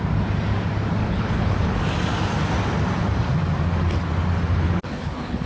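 City street traffic: a car driving past over a low rumble of wind on the microphone. The sound cuts off abruptly about four and a half seconds in, leaving a quieter outdoor background.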